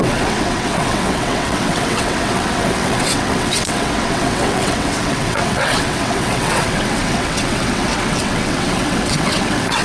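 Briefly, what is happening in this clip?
Knife blade knocking and scraping on a plastic cutting board at irregular intervals as gizzard shad are beheaded and cut, over a steady background hum.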